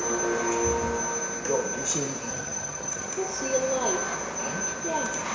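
A faint voice played from a television, wavering in pitch, over a thin steady high tone that stops near the end.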